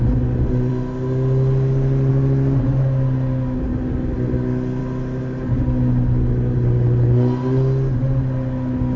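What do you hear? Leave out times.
Kawasaki ZX-14R's inline-four engine with an Akrapovic exhaust running hard and steady.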